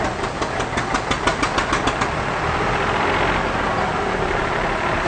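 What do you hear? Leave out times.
A tractor engine running as it approaches.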